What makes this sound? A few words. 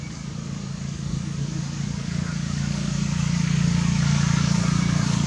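vehicle engine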